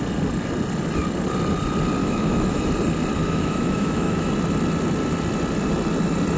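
Motorbike engine running steadily on the move, with wind rushing over the microphone and a faint steady whine from about one and a half seconds in.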